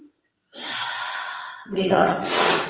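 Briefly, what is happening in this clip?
A woman breathing hard to catch her breath after a set of exercise reps.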